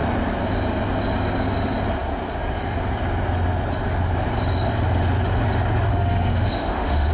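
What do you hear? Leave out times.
A Sri Lanka Railways W1 class diesel locomotive approaching, hauling a disabled S8 power set, its engine drone growing steadily louder.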